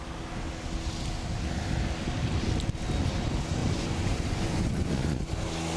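Wind buffeting the microphone in a loud low rumble, with the steady drone of a motor running in the background.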